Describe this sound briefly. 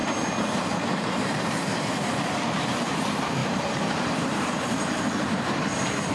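Union Pacific maintenance-of-way freight train's cars rolling past on the rails: a loud, steady rumble of steel wheels on track, with faint high-pitched wheel squeals coming and going.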